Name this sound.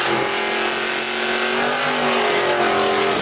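car engine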